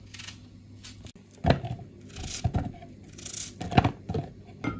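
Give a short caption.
Repeated short tearing and crinkling sounds of vegetables being peeled by hand: thin skins pulled off button mushrooms and dry onion skin stripped with a knife.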